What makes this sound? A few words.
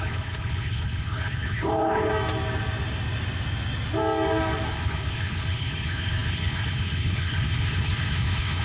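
train horn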